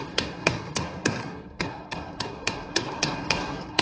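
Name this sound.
hammer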